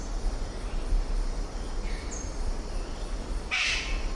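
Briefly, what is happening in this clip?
Mixed chorus of New Guinea forest birds.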